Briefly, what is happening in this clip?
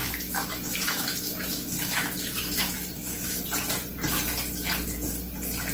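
Gloved hand kneading and turning chunks of raw beef in a wet marinade in a stainless steel bowl: faint, irregular wet squelches and soft clicks.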